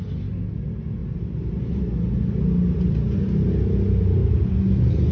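Steady low road rumble inside a moving car's cabin, growing louder about one and a half seconds in.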